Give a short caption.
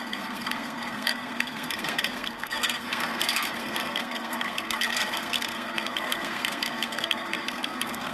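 Off-road rally car heard from inside the cockpit at speed on a dirt track: engine pulling through the gears with its pitch rising and falling, over a constant clatter and rattle from the cabin and stones striking the car.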